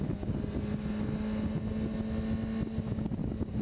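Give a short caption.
Honda CBR600RR inline-four engine running at speed in a high gear, its note rising and dipping several times as the throttle is opened and eased through the bends, with a heavy wind rush over the microphone.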